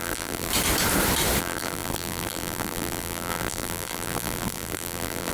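Hand-pump pressure sprayer wetting down a rubble stone wall before it is mortared: faint short hisses of spray, with irregular sharp ticks throughout.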